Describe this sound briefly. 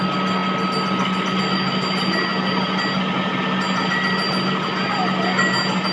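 Metal lathe running steadily while a tool turns a cylindrical sleeve held in its chuck.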